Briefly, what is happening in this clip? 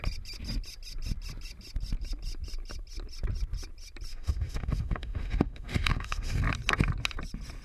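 Camera knocking and scraping against the wooden nest box and its entrance hole, over a steady low rumble of handling and wind. Stretches of a high, shrill rasping come and go a few times.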